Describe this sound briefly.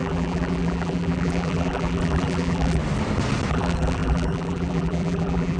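Cabin of a 2008 Scania K230UB city bus under way: the rear-mounted diesel engine running steadily under road and tyre noise.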